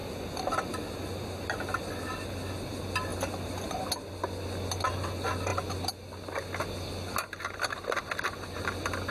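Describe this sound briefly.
Metal clinking and clattering as the steel case of a British Army No. 7 cooker is opened and its brass petrol stove is handled.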